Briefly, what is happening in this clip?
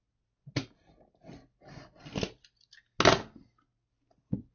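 Board game box being handled and worked at with a pen-like tool: a string of short scrapes, rustles and knocks.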